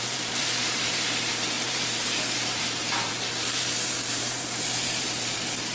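Whiskey-glazed onions sizzling in a hot sauté pan as they are tipped and scraped out onto a pizza: a steady frying hiss that eases slightly toward the end.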